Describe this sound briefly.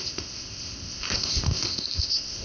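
Footsteps and rustling through dry grass and gravel, a string of irregular short crunches and clicks over a low rumble of wind and handling on the microphone.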